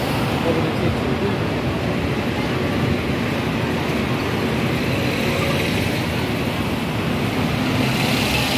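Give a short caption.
Busy street ambience: steady road traffic going by, with passers-by talking.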